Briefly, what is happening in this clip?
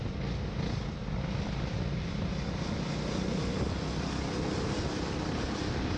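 Two Tillotson single-cylinder go-kart engines driving through torque converters, running under throttle as the kart is driven.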